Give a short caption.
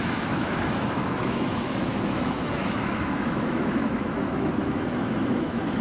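A tram running past on street track: a steady noise of wheels and motors mixed with city traffic.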